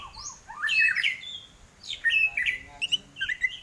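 White-rumped shama (murai batu) singing: quick varied whistles, slurred glides and chirps in short phrases, with a brief lull about one and a half seconds in.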